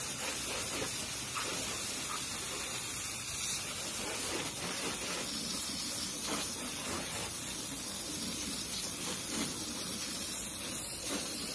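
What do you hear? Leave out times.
High-pressure washer jet spraying water onto a car's body panels: a steady hiss of spray with water spattering off the paintwork.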